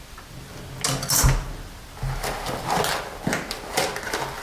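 Handling of small-parts packaging on a table: a sharp knock about a second in, then intermittent rustling and crinkling as a packaging bag is handled.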